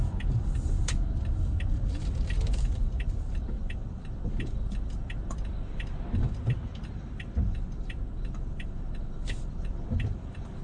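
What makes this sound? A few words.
car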